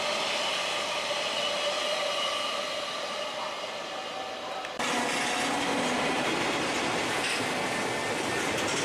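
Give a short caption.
Container freight train passing.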